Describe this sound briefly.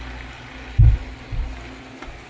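Salmon steaks starting to fry in olive oil that is only beginning to heat: a faint, steady sizzle. Several short low bumps break into it.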